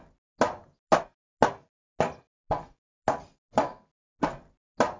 Sound effects > Objects / House appliances
Footsteps On Metal
Variations of footsteps over a metal structure. Intended to be used in a game so each instance is already edited as a single step. Gear: Zoom H4n Sennheiser MKH 50